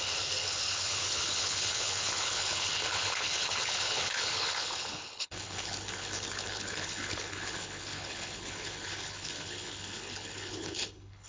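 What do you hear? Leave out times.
Hornby OO gauge model locomotive, tender-driven, running on its track: a steady high hiss from wheels and motor.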